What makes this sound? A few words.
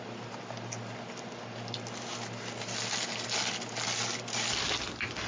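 paper wrapper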